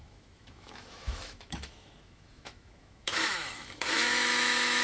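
Saturn 500 W hand blender's electric motor switched on about three seconds in and spinning up. A second later it jumps louder and runs steady with a whine. The blender is working again after its blown fuse was replaced. Before it come a few handling clicks and a knock.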